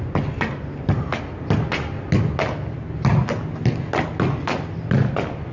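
A football being juggled: a quick, fairly regular run of dull thuds as the ball is kept up off the foot and thigh, about three touches a second.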